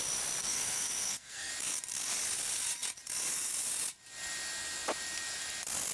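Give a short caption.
Bowl gouge hollowing the inside of a spinning honey locust burl bowl on a wood lathe: a steady hiss and scrape of shavings being cut. The sound breaks off abruptly for a moment many times.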